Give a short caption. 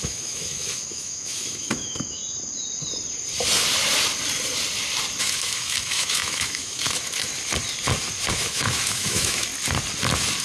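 A steady high insect drone over rustling noise.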